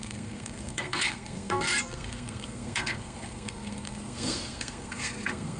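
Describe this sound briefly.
Diced peppers and onions sizzling in butter on a steel flat-top griddle, with a metal spatula scraping and tapping on the griddle top a handful of times.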